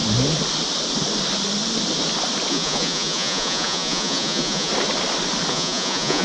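Shallow river water running steadily over a gravel riffle, an even, unbroken hiss.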